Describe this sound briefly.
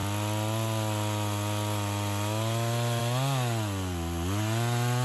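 Ported Homelite Super XL Auto two-stroke chainsaw running at full throttle, ripping lengthwise down a firewood round to split it, throwing long chips.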